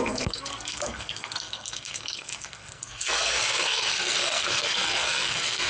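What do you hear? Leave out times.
Noodle-and-egg patty deep-frying in a pan of hot oil.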